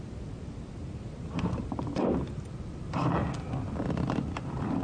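Plastic clicks and clatter of Mr. Potato Head toy parts being handled and pulled from the body, with one sharp, loud click about two seconds in.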